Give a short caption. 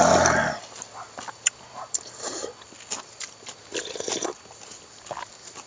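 A person slurping cold soybean noodle soup (kongguksu) from a bowl.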